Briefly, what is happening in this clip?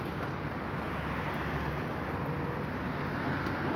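Heavy rain pouring onto pavement and a flooded road, a dense steady hiss, with cars driving through the wet street.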